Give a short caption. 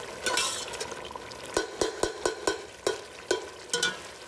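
Metal spoon stirring a tomato-and-spice masala frying in a stainless steel pot.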